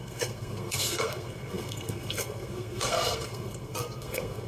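Metal tongs tapping a pan and a glass blender jar as softened dried chiles are lifted into the jar, with wet dripping: a few scattered light clinks, the sharpest about three seconds in.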